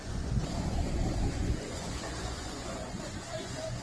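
Water taxi's engines running at low speed as it comes alongside, a deep rumble that eases a little under two seconds in, over wind and water noise.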